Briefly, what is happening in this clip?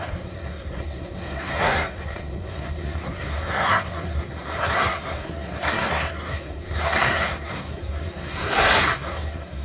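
Small soap-soaked foam sponges squeezed in gloved hands, squishing wet suds.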